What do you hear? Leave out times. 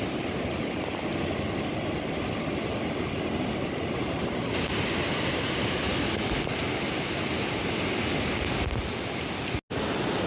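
Steady rushing of a fast river running over rocky rapids.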